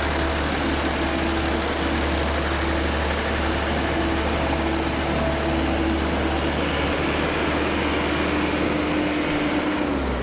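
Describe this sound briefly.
Tractor engine running steadily at a constant speed.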